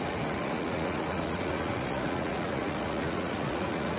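Large Waldrich Siegen semi-NC heavy-duty lathe running with a big cylindrical workpiece mounted: a loud, steady machine noise with faint high-pitched whining tones over it.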